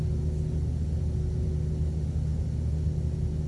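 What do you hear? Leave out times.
Airbus A320-232 cabin noise inside the cabin.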